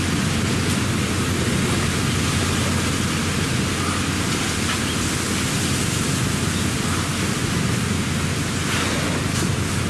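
Steady, even outdoor background hiss with no voice or meow, and a few faint clicks near the end.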